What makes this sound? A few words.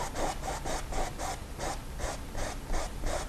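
paintbrush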